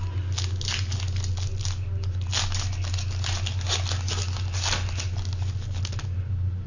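Foil trading-card pack wrapper being torn open and crinkled by hand, in a quick run of crackles that dies away about six seconds in. A steady low hum runs underneath.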